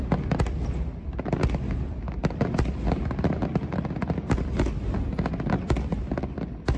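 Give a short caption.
Aerial firework shells bursting in a rapid, nearly unbroken barrage, booms overlapping with crackle.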